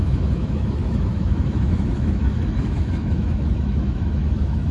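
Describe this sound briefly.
Freight train of boxcars rolling past at a grade crossing: a steady low rumble of wheels on rail.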